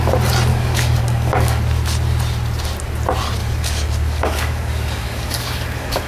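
Knife blade knocking on a cutting board while slicing smoked beef strip loin: four or five sharp knocks a second or so apart, the loudest a little under one and a half seconds in.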